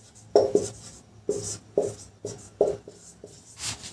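Marker pen writing on a whiteboard: a series of short strokes, about two a second.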